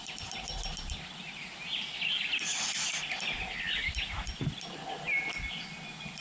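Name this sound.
birds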